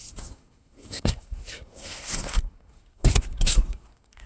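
Compact umbrella being unfurled and opened by hand: nylon canopy rustling, with sharp clicks from the ribs and runner, the loudest pair about three seconds in.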